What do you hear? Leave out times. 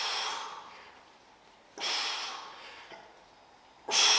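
A man breathing forcefully in time with dumbbell bench-press reps.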